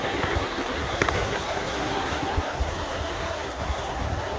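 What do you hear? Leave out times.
Sea washing against a rocky shore, with wind buffeting the microphone in uneven gusts.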